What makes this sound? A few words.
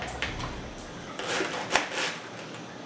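kitchen utensils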